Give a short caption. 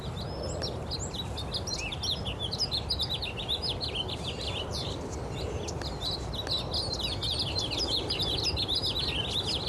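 Many small birds chirping and twittering in a dense, continuous chorus over a steady low rumble.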